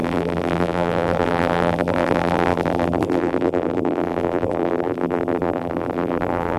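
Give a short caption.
A sports car driving past on the street.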